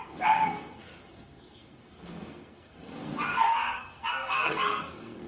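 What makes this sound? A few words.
dog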